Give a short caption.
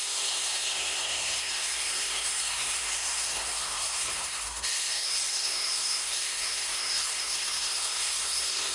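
Corded circular saw running and cutting through a wooden van floor, with the blade set shallow so it cuts only the wood and not the metal beneath. It makes a steady loud saw whine whose pitch falls a couple of times.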